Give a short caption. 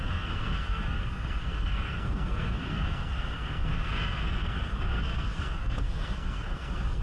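Wind buffeting the microphone over a low rumble, with water rushing and splashing along the bow of a 1970s Alcort Sunfish sailing at speed.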